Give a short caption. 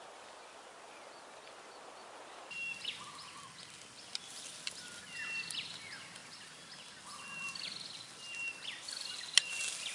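Chicken pieces sizzling on a wire grill over an open fire.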